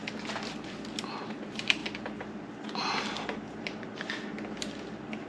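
Light clicks, taps and scuffs of hands working a motorcycle's clutch lever and cable, with a sharper tick about two seconds in and a brief scuffle around the middle, over a low steady hum.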